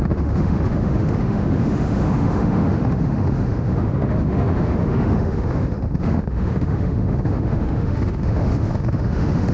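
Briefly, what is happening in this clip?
Loud, steady rush of freefall wind buffeting a skydiver's camera microphone, a dense low rumble.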